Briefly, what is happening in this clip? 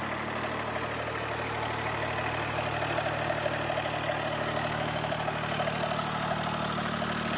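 Diesel engine of a Simplicity Legacy XL compact loader-backhoe tractor running steadily at idle.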